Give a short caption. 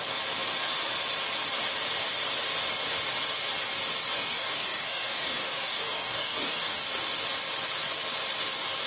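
Shop dust-extraction vacuum running steadily, drawing air through a hose-connected hand sanding block: a constant hiss with a steady high whine.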